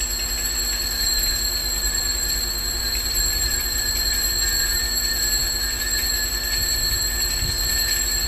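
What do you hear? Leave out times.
Altar bells rung continuously as the monstrance is raised in benediction.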